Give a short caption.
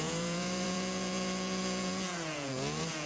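Kawasaki TH26 brush cutter's 26cc two-stroke engine being revved.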